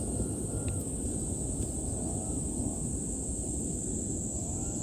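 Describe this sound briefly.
Outdoor ambience dominated by a steady high-pitched insect chorus, over low background noise.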